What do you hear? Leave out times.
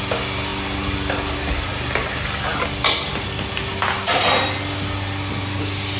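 Steady hum of electric fans running, over the light rattling, clicking and scraping of a homemade chain-reaction machine's parts: a ball rolling through a plastic tube and a toy car on plastic track.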